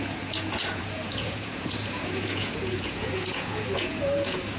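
Eating by hand: fingers squishing and mixing wet rice and curry on steel plates, with chewing and scattered small sharp clicks and ticks.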